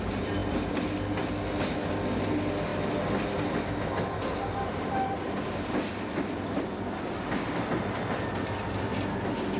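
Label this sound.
diesel locomotive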